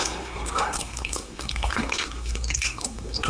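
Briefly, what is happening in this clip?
Close-miked eating sounds.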